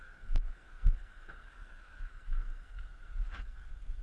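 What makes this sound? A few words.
footsteps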